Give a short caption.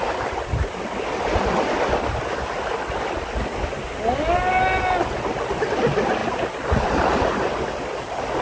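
Sea waves washing at the shore, with wind rumbling on the microphone.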